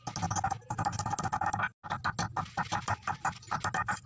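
Claw hammer tapping a metal bottle cap flat on a wooden plank: a fast run of light strikes, about six a second, with a short pause near two seconds in.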